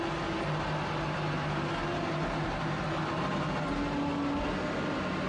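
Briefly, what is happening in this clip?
Wheel loader's diesel engine running loudly and steadily as the machine drives along a dirt road, heard from the operator's cab, its pitch shifting slightly now and then.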